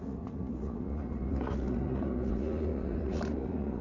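Handling noise from a cellophane-wrapped perfume box: fingers rubbing and tapping on the plastic wrap, with two sharper clicks nearly two seconds apart, over a low rumble.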